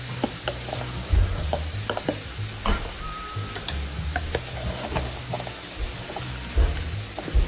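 Scattered light clicks and knocks of a clear plastic rice canister and measuring cup being handled, over a faint steady sizzle of ground beef frying in a pan.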